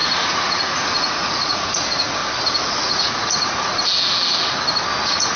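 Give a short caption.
Outdoor ambience.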